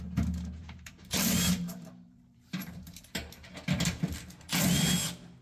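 Cordless impact driver with a nut-driver bit running in short bursts as it backs out the blower motor's mounting bolts. The loudest bursts come about one and a half seconds in and about four and a half seconds in, with lighter clicks of the bit and bolts between them.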